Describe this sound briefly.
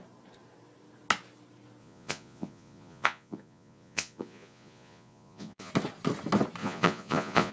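A few scattered faint clicks.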